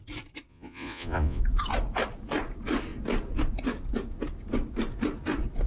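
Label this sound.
chewing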